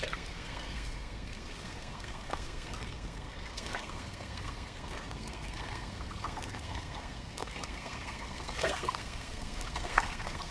Mariborski otok, river Drava, tiny sand bay under old trees - waves
bright green lights, wave writings change rapidly as winds stirs water flow, it is gone with another before you notice
Kamnica, Slovenia, 26 April